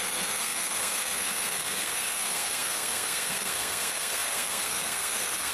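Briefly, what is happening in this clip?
Flowing water rushing steadily, an even hiss with no surges or breaks.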